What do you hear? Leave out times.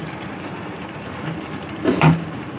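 Sago-and-potato balls (sabudana vadas) sizzling in hot oil in a metal kadai.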